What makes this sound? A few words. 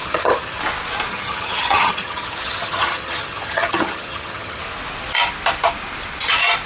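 trowel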